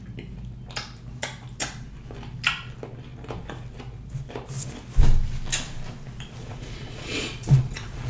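Eating and table-handling sounds: a string of short wet clicks and taps from chewing and handling dishes, with a louder thump about five seconds in and another near the end, over a steady low hum.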